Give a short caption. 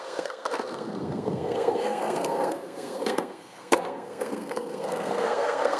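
Skateboard wheels rolling over rough concrete and asphalt, a steady gritty rumble, broken by several sharp clacks of the board striking the ground.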